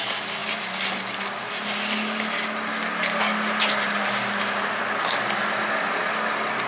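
Light handling sounds of plastic containers on a metal tabletop: a seedling cup and a plastic tray picked up, shifted and set down, giving a few soft clicks and taps. A low steady hum runs underneath.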